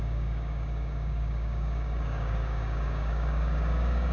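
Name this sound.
backhoe engine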